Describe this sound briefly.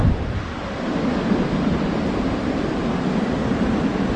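Surf breaking steadily in a cove, mixed with wind buffeting the microphone in low rumbles.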